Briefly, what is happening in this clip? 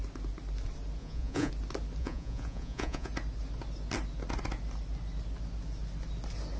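Sharp plastic and metal clicks and taps as headphone parts, an aluminium earframe fork and its retainer, are handled and snapped together.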